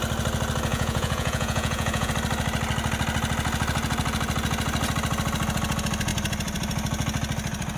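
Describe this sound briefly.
Engine of a Bungartz L5H single-axle walking tractor running steadily close by while it pulls a plough.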